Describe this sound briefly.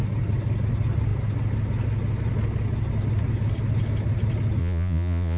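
Semi-truck diesel engine idling steadily, heard from inside the cab as a constant low hum, with a few faint clicks from dash panels being pressed into place.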